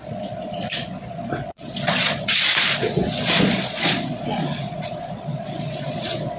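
Crickets chirping steadily as a faint high-pitched background. About two and a half seconds in, a short loud rustle is followed by a few light clicks.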